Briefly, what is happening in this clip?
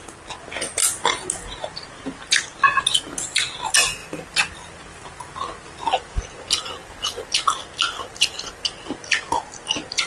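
Chewing and biting crisp Chinese kale (gai lan) stems, a rapid irregular run of sharp crunches and wet chews.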